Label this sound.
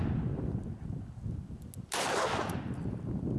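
revolver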